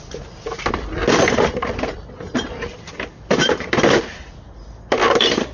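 Clinking and clattering in three short bursts from the round streetlight lamp head being handled and carried.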